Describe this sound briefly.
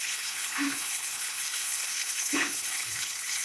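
Egg-soaked bread frying in butter in a hot frying pan.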